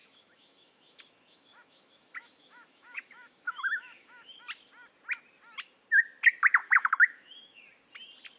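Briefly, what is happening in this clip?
Recorded birdsong: songbird chirps and short warbling phrases in irregular clusters.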